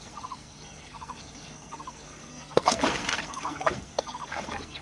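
Water sloshing and splashing in a muddy waterhole, loudest about three seconds in, over faint short repeated chirps.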